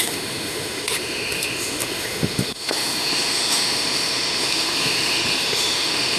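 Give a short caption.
Night-time rainforest insects chirring steadily in high thin tones, with scattered sharp clicks of spoons against enamel plates and a metal pot.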